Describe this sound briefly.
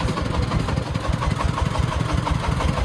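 24-horsepower single-cylinder diesel engine of a three-wheeled công nông truck running steadily with a rapid low thudding as the truck, loaded with cement bags, moves slowly forward.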